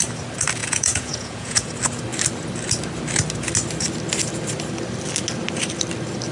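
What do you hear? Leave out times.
Carving knife slicing shavings off a wooden bird blank by hand.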